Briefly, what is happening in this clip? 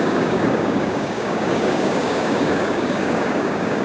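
Choppy water washing and splashing along the shore, with wind blowing across the microphone.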